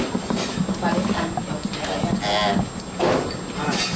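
Dinner-table clatter: bowls, spoons and chopsticks making small clicks and clinks while people talk quietly in the background, with one louder knock a little over three seconds in.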